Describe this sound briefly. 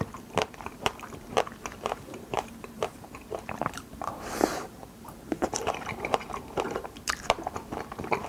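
Close-miked biting and chewing of candy-coated wild raspberries on skewers.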